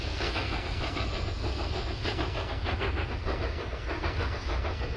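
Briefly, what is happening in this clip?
South African Railways class 25NC 4-8-4 steam locomotive working hard.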